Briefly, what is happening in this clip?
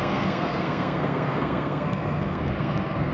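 Volotea Airbus A319-112's twin CFM56 turbofan engines running at taxi power as the jet rolls past, a steady jet hum over a low drone.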